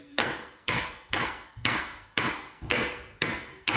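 Child hammering a nail into a small wooden block with a yellow-headed mallet: about eight even strikes, roughly two a second.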